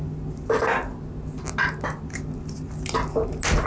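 Wire stripper cutting and pulling back the outer sheath of a Cat6a cable: a few short scraping clicks, the loudest about a second in and another cluster near the end.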